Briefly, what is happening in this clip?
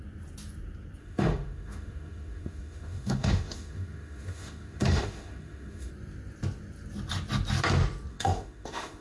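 Chef's knife cutting slits into raw chicken drumsticks on a bamboo cutting board.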